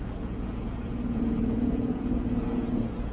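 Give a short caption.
Dodge A100's slant-six engine running as the truck drives, heard inside the cab, its note swelling and easing a couple of times.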